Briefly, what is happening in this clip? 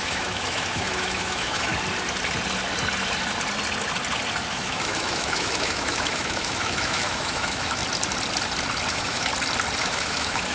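Water trickling steadily, a small stream running over rocks into a shallow pool.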